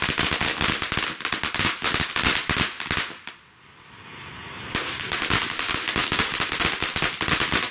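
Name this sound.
firework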